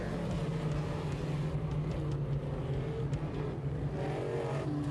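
Crate V8 engine of a dirt modified race car running loudly on the dirt oval, a steady drone with the engine note climbing near the end.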